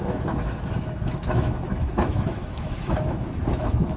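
English Electric Balloon tram running slowly past at close range over curved track, a low rumble from its wheels and running gear with irregular clicks of the wheels over the rails.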